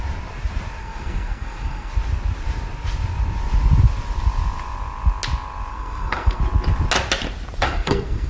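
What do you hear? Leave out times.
A steady electrical whine from a device being turned off.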